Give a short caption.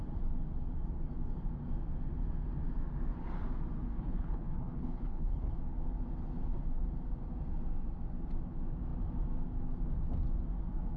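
A car driving.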